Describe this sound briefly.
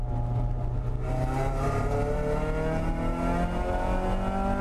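Mazda Miata race car's four-cylinder engine heard from inside the cabin under hard track driving: the engine note climbs repeatedly under acceleration and falls away under braking.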